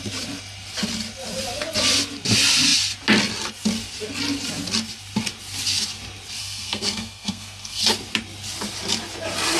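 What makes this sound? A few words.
scraping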